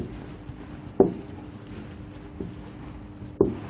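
Marker pen writing on a whiteboard, faint, with a few light taps of the tip on the board about a second apart.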